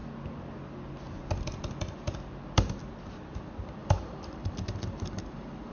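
Computer keyboard typing: irregular keystrokes, with two louder key presses about three and four seconds in.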